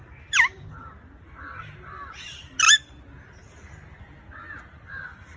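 Alexandrine parakeet giving two loud, harsh screeches. The first, about half a second in, falls in pitch, and the second comes near three seconds. Faint chatter of other birds runs underneath.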